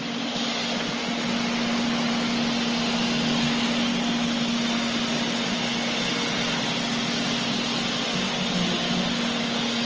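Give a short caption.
Disab Tella Disaclean dry vacuum sweeper truck running, a steady droning hum that slowly fades as the truck moves away.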